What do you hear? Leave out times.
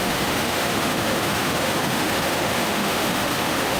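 A small sloping mountain-stream waterfall pouring down a rock chute between boulders: a steady, unbroken rush of falling water, mostly hiss with little deep rumble.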